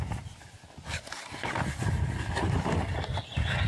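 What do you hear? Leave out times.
Cardboard boxes handled on a table: a small box is set down and its flaps opened, giving a scatter of knocks and taps with cardboard scraping and rustling.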